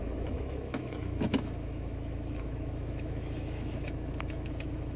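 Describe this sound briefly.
Car engine idling steadily with the manual gearbox in neutral, heard around the gear lever, which is said to make a friction noise in the shift stick.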